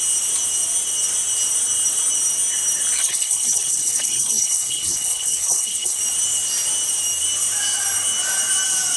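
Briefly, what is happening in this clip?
A steady high-pitched ringing of several tones at once, unchanging throughout.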